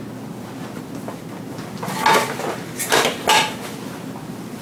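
Handling noise from a folding camping bed: a sharp clack a couple of seconds in, then two more about half a second apart.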